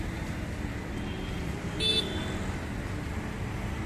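Steady rumble of street traffic, with a short vehicle horn toot about two seconds in.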